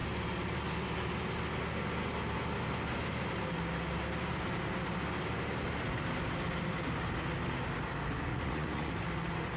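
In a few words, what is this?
diesel engine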